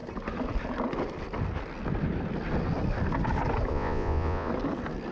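Enduro mountain bike descending a loose dirt forest trail: tyres grinding over dirt and roots and the bike rattling over bumps, with wind noise on the camera microphone. Busiest about three seconds in.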